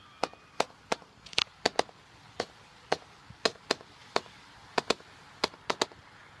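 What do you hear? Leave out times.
Old Class B-era Phantom Fireworks 200-shot cake firing.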